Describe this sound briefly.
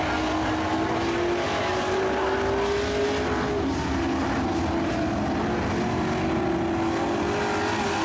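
Dirt-track pro trucks racing, their engines held at high revs, the pitch rising and falling as they go through the turns, with more than one engine heard at once.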